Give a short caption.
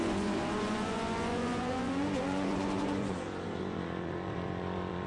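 Drag-racing engines at full throttle.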